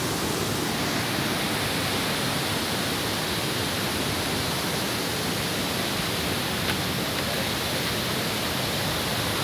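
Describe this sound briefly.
Steady rushing of a waterfall and its stream over rocks.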